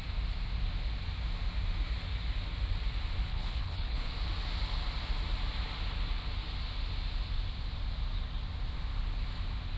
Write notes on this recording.
On the coast, Sound of the waves